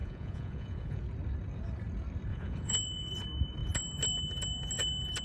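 Bicycle handlebar bell rung repeatedly, about eight quick rings starting about three seconds in, as a warning to pedestrians on the path ahead. Before that there is only a low rumble of wind and tyres on pavement.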